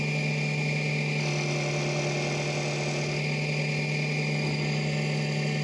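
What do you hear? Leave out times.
Mini metal lathe turning a wooden dowel: the motor's steady whine under the rasp of the cutter taking wood off.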